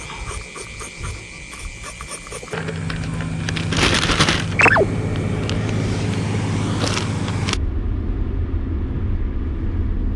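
Steady engine and road hum of a Honda N-VAN kei van being driven, starting about two seconds in and turning duller and lower, as heard inside the cabin, about seven seconds in. Before it, faint clicks; a brief falling squeal about four seconds in.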